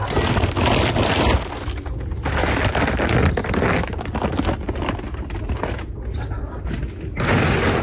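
Chicken feed grain being handled and tossed into a run in rustling, crackling bursts: one at the start, one about three seconds in and one near eight seconds.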